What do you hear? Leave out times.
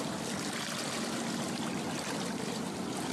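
Water rushing and trickling along a moving boat's side and around a swimming sea lion, over a faint steady low hum, with three brief louder rushes of water noise spread through.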